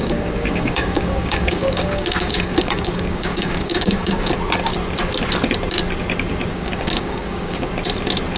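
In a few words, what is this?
mouse clicks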